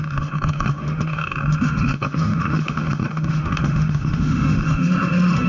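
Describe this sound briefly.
Mountain bike ride noise heard through a bike- or helmet-mounted camera: tyres on a dirt trail, the bike rattling and wind on the microphone, a steady rumbling noise.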